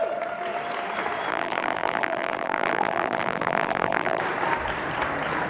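A steady horn-like signal tone sounds for about a second at the start, then a studio audience applauds.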